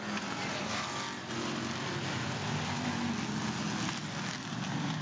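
A pack of stock race cars running together around an oval track, several engines overlapping in a loud, steady drone.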